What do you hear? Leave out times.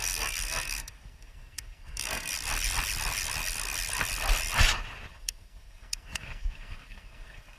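Fly reel's click-and-pawl ratchet running in two bursts.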